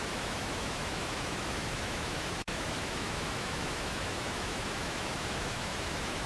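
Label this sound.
static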